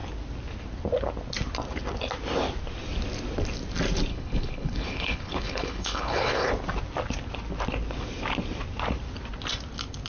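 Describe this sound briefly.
A person chewing and biting a hand-eaten meal of rice, curry and egg, with wet mouth sounds and crunching, among short clicks of fingers working the food on a steel plate.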